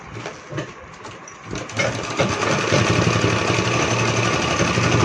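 Sewing machine starting up about two seconds in and running steadily, stitching a straight seam through folded fabric. A few faint clicks come before it starts.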